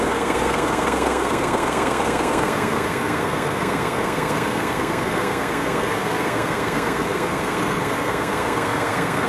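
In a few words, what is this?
reversing beeper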